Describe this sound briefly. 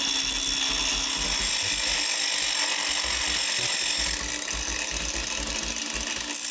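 Stand-mounted angle grinder running steadily with a motor whine, while a small metal piece is held against its abrasive disc and ground with a rasping hiss.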